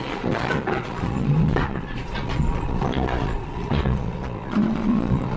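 Scattered clicks and knocks, about seven over a few seconds, as people and a wheeled suitcase get into a hotel passenger lift, over a steady low hum.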